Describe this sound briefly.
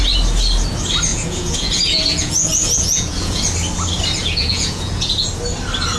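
Small aviary finches chirping and twittering.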